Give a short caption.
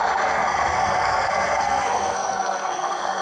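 Radio-controlled WPL B36 Ural 6x6 scale truck crawling over dirt and rocks, its small electric motor and gearbox whining steadily.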